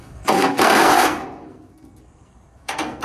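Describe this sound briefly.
Compact cordless impact wrench hammering a bolt at the fender's top mount, which is being shimmed for fender and hood alignment.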